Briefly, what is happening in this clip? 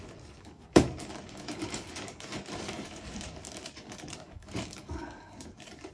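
Clear plastic vapour-barrier sheeting crinkling and rustling as it is handled and pressed into place.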